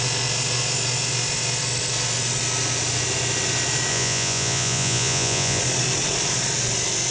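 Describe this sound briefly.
Abrasive chop saw cutting through quarter-inch steel angle iron, running steadily.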